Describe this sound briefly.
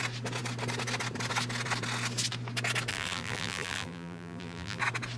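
Sharpie marker writing on a card, in short irregular strokes with brief pauses, as a handwritten note is written; a low steady hum underneath.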